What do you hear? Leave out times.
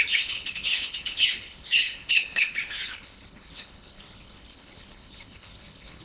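Morning birdsong from many birds.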